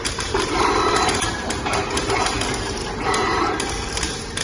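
Automatic screw-driving machine cycling: servo motors of the gantry and servo screwdriver whirring in repeated short spells about every second or so as the head moves and drives screws.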